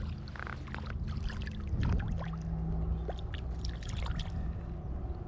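Water splashing as a small hooked trout thrashes at the surface and is taken in by hand, with the loudest splash about two seconds in and shorter splashes and drips between.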